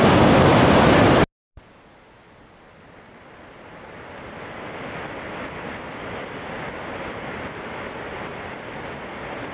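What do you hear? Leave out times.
Whitewater rapids rushing steadily.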